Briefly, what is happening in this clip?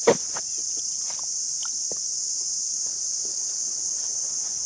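Steady, high-pitched insect chorus.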